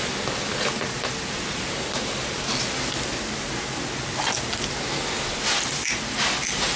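Leopard gecko biting and crunching a superworm: a few sharp, crisp crunches at about five to six seconds in, after some fainter clicks and a louder snap a little past halfway.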